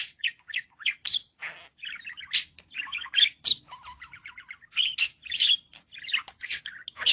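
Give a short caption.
Budgerigars warbling and chattering: a continuous run of quick chirps, clicks and squeaks.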